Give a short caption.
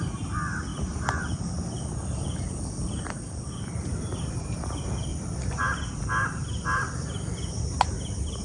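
Crows cawing in short series of calls.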